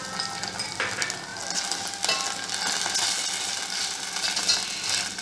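Sauce sizzling in a stainless steel pot while it is stirred with a metal slotted spoon, which scrapes and clinks against the pot a couple of times. Cornflour slurry has just gone in to thicken the sauce.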